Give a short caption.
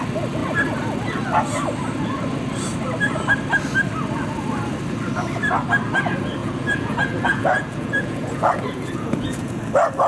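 Dogs barking and yipping in short, repeated calls, some in quick runs.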